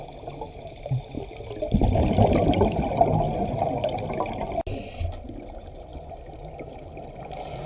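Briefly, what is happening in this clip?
A scuba diver breathing through a regulator, heard underwater.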